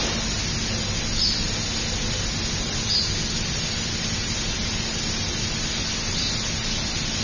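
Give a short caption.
Steady hiss with a faint low hum throughout, and a few faint clicks.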